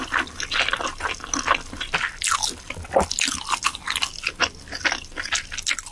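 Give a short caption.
A person chewing sushi with the mouth closed.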